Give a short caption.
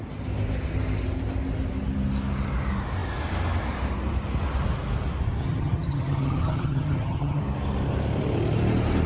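Car engines passing close by on the street.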